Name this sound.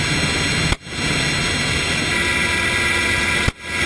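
helicopter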